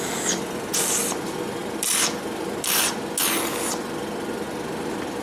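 Hydrodermabrasion facial machine's vacuum and water pump running with a steady hum, while its suction handpiece on the skin gives four short hisses in the first four seconds.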